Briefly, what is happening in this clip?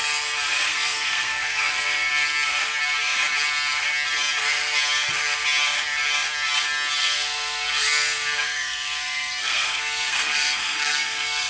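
Braun Series 6 electric foil shaver running steadily as it is drawn over stubble on the neck and jaw.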